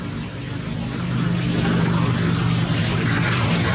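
A motor vehicle's engine hum and road noise, growing steadily louder over the second half.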